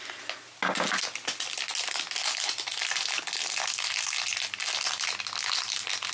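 Thin yellow plastic wrapper crinkling and rustling as it is handled and unwrapped by hand, with a brief pause about half a second in.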